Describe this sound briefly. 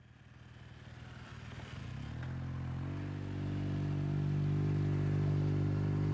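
Yamaha T-MAX 530 maxi-scooter's parallel-twin engine through an Akrapovic exhaust, ridden hard in sport mode, its pitch climbing and falling repeatedly as it accelerates and eases off.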